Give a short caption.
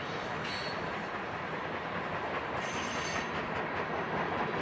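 Long freight train of mixed cars rolling past: a steady rumble and clatter of wheels on rail. Brief high-pitched wheel squeals sound several times.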